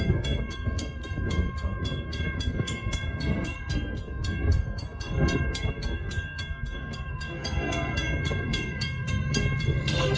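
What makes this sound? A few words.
crossing bell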